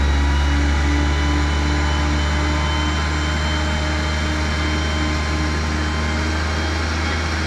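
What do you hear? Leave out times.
Fire engine's engine throttled up to drive its pump while filling a tanker from a hydrant.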